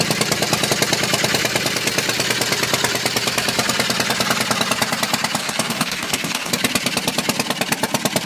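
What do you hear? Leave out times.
1996 Harley-Davidson Fat Boy's 1340 cc Evolution V-twin idling steadily, an even run of firing pulses.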